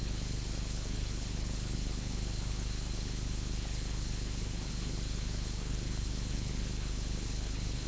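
Cessna 172's piston engine and propeller at climb power, a faint, steady low drone with an even hiss over it.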